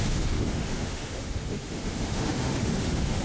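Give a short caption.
Rough sea surf breaking and washing over a sandy shore.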